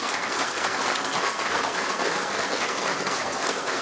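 A large audience applauding, many hands clapping at a steady level.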